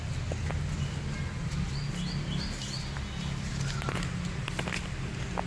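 Outdoor background with a steady low rumble, and small birds chirping: a quick run of short high notes about one and a half to two and a half seconds in. A few short clicks follow later.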